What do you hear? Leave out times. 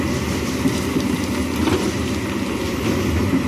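Kobelco SK210HD hydraulic excavator working: its diesel engine runs steadily under a steady high whine, while stones and gravel knock and clatter irregularly as the bucket digs and dumps.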